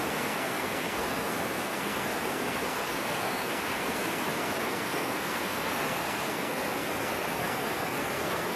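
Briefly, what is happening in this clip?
Loud, steady roar of whitewater rapids on the Chattooga River, water pouring over and around boulders.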